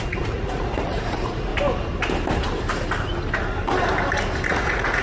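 Tennis ball struck by rackets: single sharp knocks about a second and a half apart, the strongest about two and a half seconds in and near the end, with fainter taps between.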